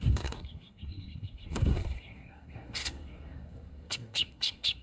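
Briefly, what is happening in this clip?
Caged grey-cheeked bulbul (cucak jenggot) calling: a soft chattering trill.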